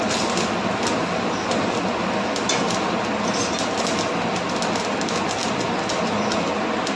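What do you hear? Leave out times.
Hilsa fish curry simmering in a metal kadai on a gas stove: a steady hiss, with a few light clicks of a spoon against the pan as gravy is spooned over the fish.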